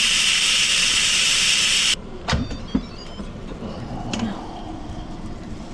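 Instant Pot electric pressure cooker on quick release: steam hissing loudly out of the release valve for about two and a half seconds, then cutting off suddenly as the pressure is spent. A few clicks and a clunk follow as the lid is unlocked and lifted.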